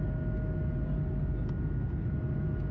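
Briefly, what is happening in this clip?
Airbus A220-300's Pratt & Whitney PW1500G geared turbofans at takeoff thrust, heard inside the cabin through the takeoff run and initial climb. It is a loud, steady rumble with a constant whine running through it.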